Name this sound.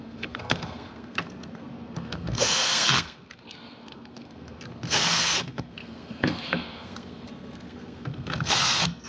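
power drill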